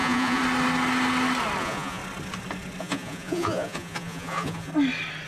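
Electric heat gun running with a steady fan hum, switched off about one and a half seconds in and winding down. Then scattered clicks and knocks as a rubber hose is worked onto the shower drain fitting.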